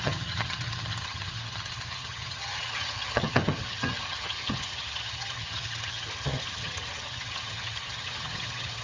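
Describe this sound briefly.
Chicken gizzards sizzling steadily as they fry in hot oil in a non-stick pan, with a few short clicks of a spatula against the pan as they are stirred.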